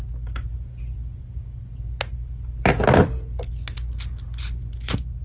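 Small scissors snipping the ends of macrame cord, a few short sharp snips spread out, with one louder double clack about two and a half seconds in.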